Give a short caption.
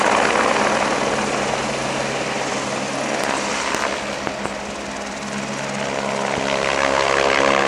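Airbus AS350 Écureuil single-engine helicopter flying over and around at close range, a steady rotor and turbine noise.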